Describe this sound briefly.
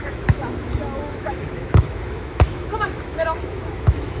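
A volleyball being struck by hands in a beach volleyball rally.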